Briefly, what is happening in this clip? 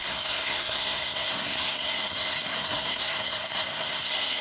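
Stick-welding arc crackling steadily as a 7018 electrode lays a cap-pass stringer bead on a horizontal (2G) groove weld.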